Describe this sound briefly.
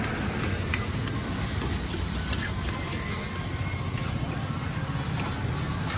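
A steel spatula clinks and scrapes against a steel wok as pasta is stir-fried, in sharp irregular taps. Under it runs a steady low rumble of road traffic.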